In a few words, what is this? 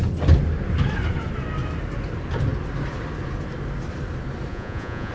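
tram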